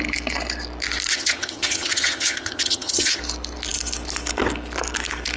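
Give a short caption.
Twix Cookie Dough bars being chewed.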